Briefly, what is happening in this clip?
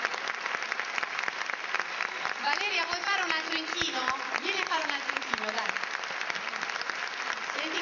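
A large theatre audience applauding steadily, with voices heard over the clapping.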